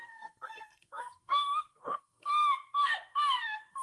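German Shorthaired Pointer puppy whining: a run of about eight short, high whimpers, several of them falling in pitch at the end.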